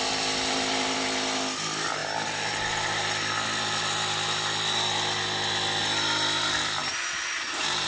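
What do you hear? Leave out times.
Loud, steady machine hum from a running motor, made of several steady tones.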